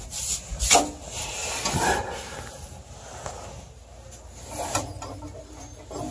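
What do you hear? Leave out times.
Irregular scraping, rubbing and clicking of metal on metal as a new 120-volt igniter cartridge is worked into its metal sleeve in a pellet stove.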